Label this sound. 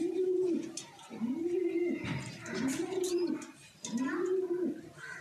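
pigeon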